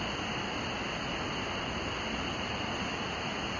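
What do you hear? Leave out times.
Whitewater of Crystal Rapid on the Colorado River rushing in a loud, steady roar.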